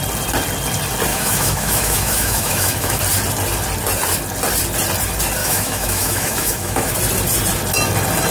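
Green chillies in yogurt and oil sizzling in a metal pot while a metal spoon stirs and scrapes through them, with a few sharp knocks of the spoon against the pot. The yogurt is cooking down and the oil is starting to separate.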